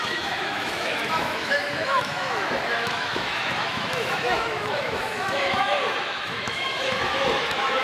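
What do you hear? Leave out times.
Basketball dribbled on a hardwood gym floor under continuous spectator chatter and shouting.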